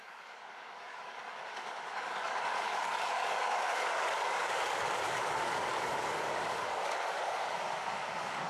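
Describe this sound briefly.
A pair of coupled Tyne and Wear Metrocars, electric light-rail units, running past on the track.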